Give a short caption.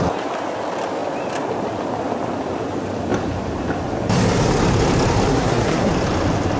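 Steady outdoor rush of wind on the microphone mixed with low street noise.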